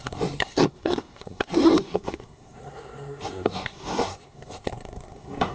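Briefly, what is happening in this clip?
Handling noise close to the microphone as the camera is moved and set down on bedding.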